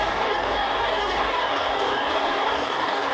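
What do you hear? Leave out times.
Small benchtop metal lathe running steadily, turning down the threads of an allthread rod with a light cut.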